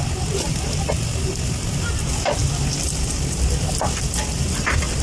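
Semolina-coated potato slices shallow-frying in a little oil in a nonstick pan on a low flame: a faint, steady sizzle with a few sharp clicks, the loudest nearly two and a half seconds in.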